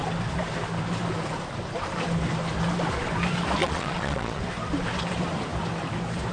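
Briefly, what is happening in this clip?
Surf washing on a beach with wind on the microphone, over a steady low hum that fades in and out.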